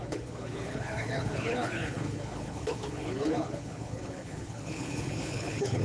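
Busy street-stall ambience: background voices talking over a steady low rumble, with a couple of sharp clicks a little past the middle.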